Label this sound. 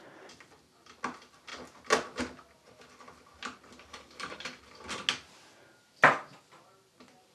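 wire stripper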